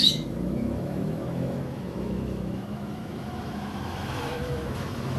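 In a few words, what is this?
ambient noise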